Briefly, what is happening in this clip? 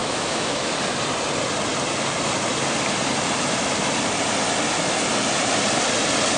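Storm runoff flowing down a normally dry wash after a hail and rain storm: a steady rush of water.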